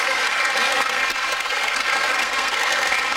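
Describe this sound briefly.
A large group of children in a crowd clapping together in steady applause.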